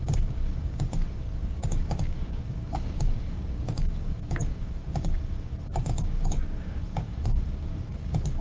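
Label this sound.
computer mouse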